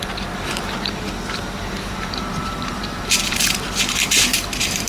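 A person biting and chewing food, with small wet clicks. About three seconds in comes a brief spell of louder, crisp crackly noise.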